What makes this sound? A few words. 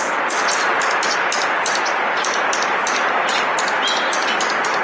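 bird pecking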